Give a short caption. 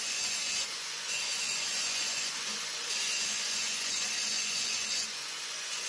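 Electric power tool fitted with two stacked cutoff wheels grinding down the steel crankshaft of a 5 hp flathead engine to remove its taper. The grinding runs continuously with short dips and surges as the wheels bite and ease off.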